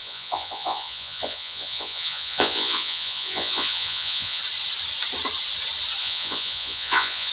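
Bottle gourd and onion sizzling in an oiled nonstick kadai as ground coconut masala paste goes in, with scattered scrapes and clicks of stirring. The sizzle grows louder about two and a half seconds in and cuts out sharply for an instant near the end.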